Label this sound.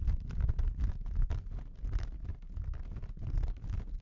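plastic packaging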